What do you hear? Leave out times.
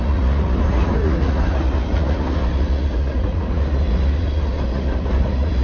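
Freight train of container flatcars rolling past close by: a steady rumble and rattle of steel wheels on the rails.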